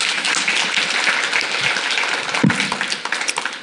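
Scattered applause from a congregation, with a single thump about two and a half seconds in.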